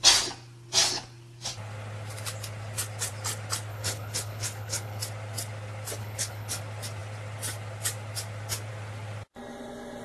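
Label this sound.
cat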